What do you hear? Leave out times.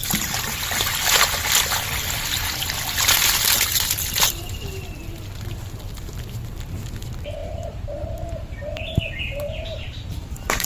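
Birds chirping in the background.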